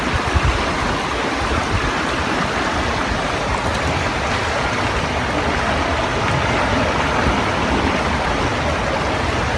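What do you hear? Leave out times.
Steady rushing of a flowing stream, with a couple of brief knocks.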